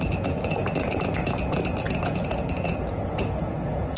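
Long false nails tapping quickly on a ceramic coffee mug: a rapid run of light clicks that stops about three seconds in.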